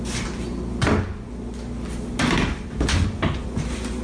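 A few dull knocks and bumps over a steady low hum: the loudest about a second in, then more around two and a half and three seconds.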